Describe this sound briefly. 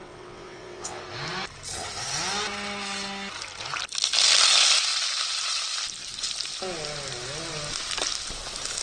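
Hot oil sizzling and spattering in an earthen clay pot as sliced shallots, curry leaves and green chillies go in and are stirred.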